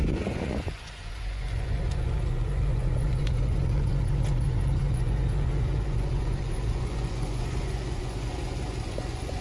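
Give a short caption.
1993 Chevrolet Corvette's 5.7-litre LT1 V8 idling steadily, a low even rumble.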